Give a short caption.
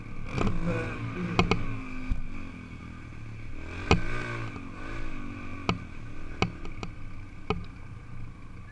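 Dirt bike engine revving up and dropping back in repeated swells as it rides a gravel road.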